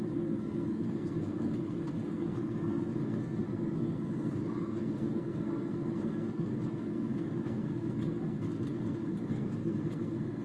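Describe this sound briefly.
Airliner cabin noise on the landing approach: a low, steady roar of jet engines and rushing air heard from a seat by the window.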